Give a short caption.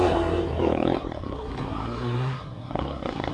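Motocross dirt bike engines revving hard and easing off as the bikes ride around the track, rising and falling in pitch. The sound swells in several waves as bikes pass and drops back between them.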